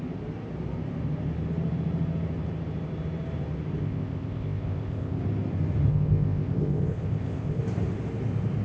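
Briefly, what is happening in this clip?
Gillig low-floor city bus heard from inside the cabin while under way.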